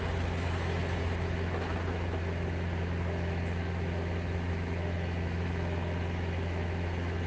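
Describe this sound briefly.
Semi truck's diesel engine idling with a steady low drone.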